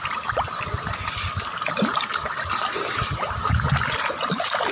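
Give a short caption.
Common carp and Nile tilapia crowding at the pond surface to feed, making many small splashes and gulps.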